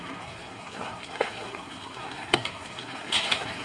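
Chicken curry simmering in the liquid released from the meat in a metal kadai, with a few light clicks and scrapes of a metal spatula stirring through it.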